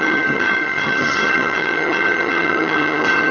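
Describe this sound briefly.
AMT commuter train passing close by.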